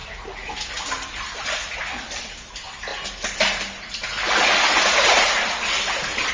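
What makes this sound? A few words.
water splashing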